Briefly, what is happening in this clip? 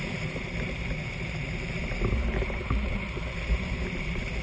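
Drift trike rolling fast downhill on asphalt: a steady rumble of the wheels on the road mixed with wind buffeting the microphone, with a few short knocks from bumps.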